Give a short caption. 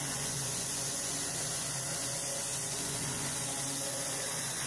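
Pressure washer running steadily: a motor-driven pump under the loud hiss of a high-pressure water jet spraying vinyl siding.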